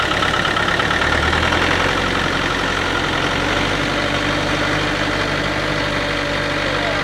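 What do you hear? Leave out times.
Land Rover Discovery 1's engine running at low speed as it drives slowly across a soft, boggy field.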